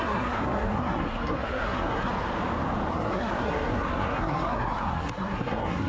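Steady road traffic and wind rushing over the microphone of a moving bicycle, with cars passing in the adjacent lanes. A single short knock comes near the end.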